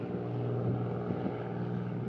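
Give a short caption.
Britten-Norman Trislander's three piston engines and propellers droning steadily as the aircraft passes and draws away, the tone sliding slightly lower in pitch and fading a little.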